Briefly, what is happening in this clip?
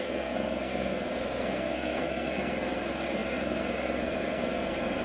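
Water-cooled Zenoah G300PUM two-stroke engine of a Go-Ped Sport running on its stand with no load, holding a steady fast idle with the throttle untouched. The engine has a Walbro WT-668 carburettor whose idle screw is turned well in.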